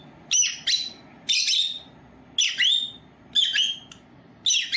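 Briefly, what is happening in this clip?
Lovebird calling loudly over and over.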